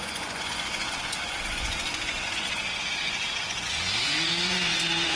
Wald-Michelbach, Deutschland - Preparation for winter
On this rainy spring day a man took preparations for the comming winter by making firewood. Recorded with the internal stereo miks of Tascam DR100 MKII.
Wald-Michelbach, Germany